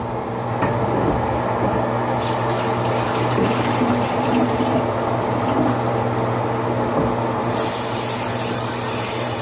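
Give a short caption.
A pan of rice simmering in its liquid, bubbling, over a steady hum.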